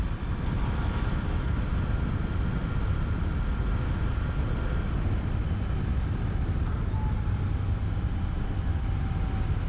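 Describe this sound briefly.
Motorcycle riding at road speed: the Yamaha Tracer 900 GT's three-cylinder engine running under heavy wind rush on the microphone.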